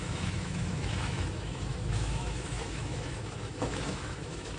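Wooden spatula stirring a thick potato-capsicum masala gravy in a metal pan, with a few faint soft scrapes over a steady low hum.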